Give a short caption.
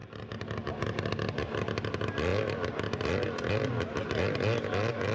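Snowmobile engine running hard and revved up and down again and again.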